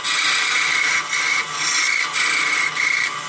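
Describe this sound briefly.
A hand-held turning chisel cutting into a spinning wooden vase on a lathe: a continuous scraping, shaving noise with many short cutting strokes over the running machine. The sound changes abruptly a couple of times.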